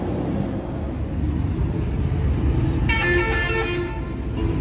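A steady low rumble of road traffic, with a vehicle horn sounding once for about a second, about three seconds in.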